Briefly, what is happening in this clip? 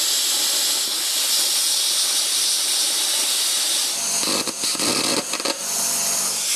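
Budget plasma cutter cutting through steel plate.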